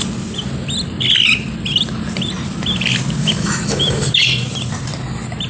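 Pet lovebirds chirping: short, high chirps about two a second, the loudest about four seconds in.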